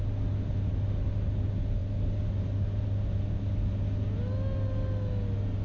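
Bass boat's outboard motor running steadily under way, a loud continuous drone with a low hum. About four seconds in, a child's voice sounds one long held call that rises and then slowly falls.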